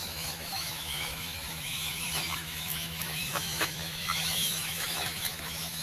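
The small electric motor and gearbox of an MN99S RC crawler hum steadily as it drives through shallow, fast-flowing river water, over the steady rush of the water. There are a few light clicks in the middle.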